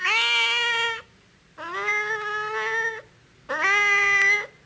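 A cat meowing three times, each meow about a second long and held at a fairly steady pitch.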